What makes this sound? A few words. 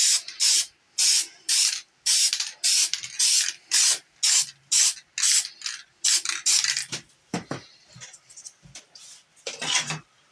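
spray paint can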